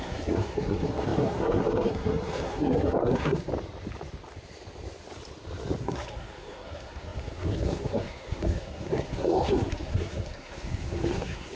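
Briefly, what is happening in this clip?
Wind buffeting a phone microphone in uneven gusts.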